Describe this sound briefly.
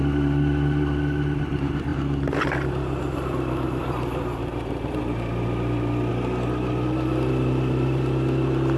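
Yamaha YZF 1000cc inline-four motorcycle engine running at low road speed, heard from the rider's seat, its pitch rising and falling gently with the throttle.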